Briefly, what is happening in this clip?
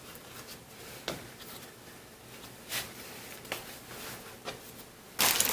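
Soft rustling of a flour tortilla being rolled around a bean filling on a plastic cutting board, with a few light knocks.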